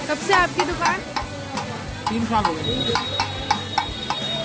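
A metal spatula scrapes and strikes a flat iron griddle, about three strokes a second, with a few brief metal-on-metal squeals. Potato patties, chickpeas and peas sizzle in oil on the hot plate beneath it.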